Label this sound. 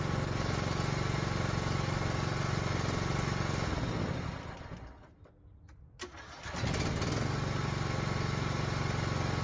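lawn mower engine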